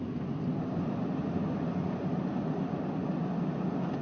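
Steady low rumble of a running 2000 Honda Accord, heard from inside its cabin.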